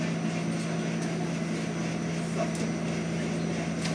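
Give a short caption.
Westinghouse-Amrail R68 subway car standing at a station platform, its onboard equipment and air conditioning giving a steady low hum.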